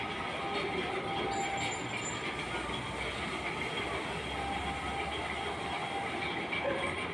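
Steady, dense mechanical clatter of power looms running in a weaving shed, with one sharp knock about six and a half seconds in.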